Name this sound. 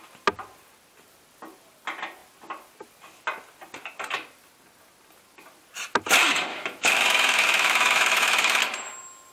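impact wrench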